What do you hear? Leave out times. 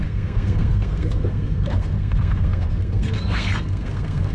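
A boat's engine running steadily as a low hum, with wind on the microphone and scattered short splashy bursts of noise.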